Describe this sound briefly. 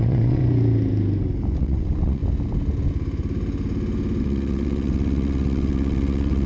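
Kawasaki D-Tracker's single-cylinder four-stroke engine running under way with wind rushing over the microphone.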